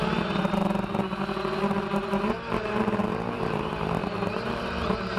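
Quadcopter drone's electric motors and propellers buzzing steadily in flight, heard from the drone's own onboard camera; the pitch wavers slightly as the motors change speed to turn and tilt.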